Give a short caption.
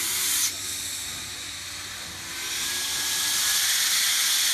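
Steam locomotive whistle sounding two blasts.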